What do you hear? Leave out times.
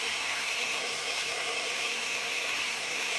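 Countertop blender running at one steady speed, blending a thin sauce in its jar.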